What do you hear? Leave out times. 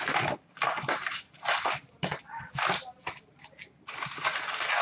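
Trading-card box and its wrapped packs being handled: irregular crinkling and rustling of the packaging, with bursts coming and going throughout.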